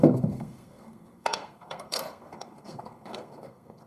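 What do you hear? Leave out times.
Hand tools and metal suspension parts being handled and fitted: irregular clinks, clicks and knocks.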